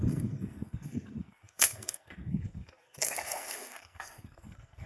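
A hooked grouper thrashing at the surface, splashing water, with a low wind rumble on the microphone. A sharp click about two seconds in is the loudest sound, and a burst of splashing follows a little after three seconds in.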